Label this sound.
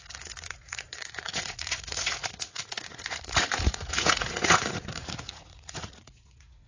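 foil wrapper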